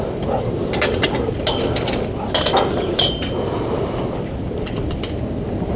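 Chain-link kennel gate and its metal latch being closed: a run of sharp metallic clicks and clinks, one with a brief ring, over a couple of seconds, then quiet outdoor background.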